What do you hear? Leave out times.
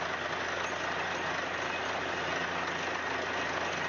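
Truck-mounted borewell drilling rig running steadily while it drills, its engine and drilling din loud and even, with a slow, regular low throb; muddy water and rock cuttings gush out of the bore.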